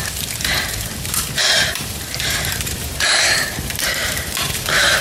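A young woman breathing out in gasps and sighs, three breaths about a second and a half apart, the middle one the loudest, over a low steady rumble with a few faint clicks.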